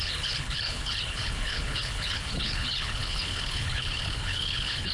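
A bird calling outdoors in a fast series of short, high notes, about four a second, thinning out after a few seconds, over a low steady rumble.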